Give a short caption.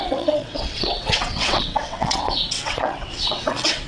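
Domestic chickens, hens and roosters, clucking in short, repeated calls.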